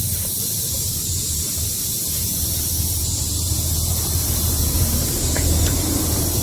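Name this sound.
hiss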